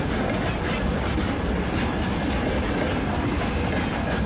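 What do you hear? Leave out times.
Freight wagons of a slow shunting train rolling past on the rails, their wheels clacking over the rail joints, steady and loud.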